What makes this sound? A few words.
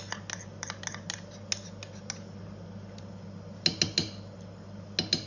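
spoon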